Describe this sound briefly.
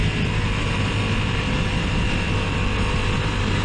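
Yamaha motorcycle engine running at road speed under the rider, with wind rush on the helmet-mounted microphone; the engine note rises and falls gently as the throttle is opened and eased.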